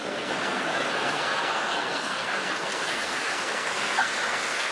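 Studio audience laughing and applauding in response to a punchline, swelling up within the first half-second and then holding steady.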